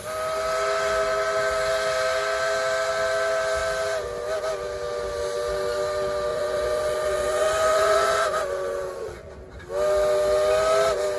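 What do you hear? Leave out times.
Steam whistle of a 1938 Baldwin 2-8-2 narrow-gauge steam locomotive, sounding several notes at once in two long blasts.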